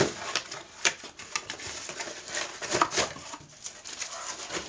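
Cardboard shipping box being opened and handled by hand: flaps pulled open, then the box lifted and tipped, giving a quick run of scrapes, rustles and light knocks.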